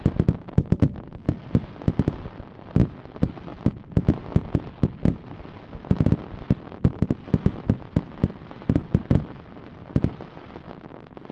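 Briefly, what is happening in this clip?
Aerial fireworks display.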